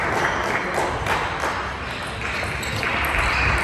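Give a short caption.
A table tennis ball ticking sharply off the bats and the table during serve and rally, with the steady noise of a large hall behind it.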